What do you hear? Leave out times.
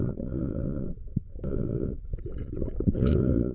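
Muffled underwater water noise against an action-camera housing as a spearfishing diver swims up after a speared fish.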